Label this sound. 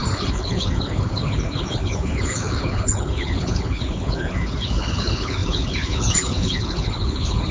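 bird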